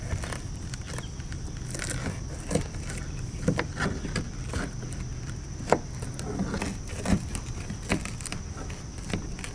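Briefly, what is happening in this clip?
Knife cutting a skipjack herring into bait chunks on a plastic cutting board: scattered taps and crunches as the blade goes through the fish and knocks the board, over a steady low rumble.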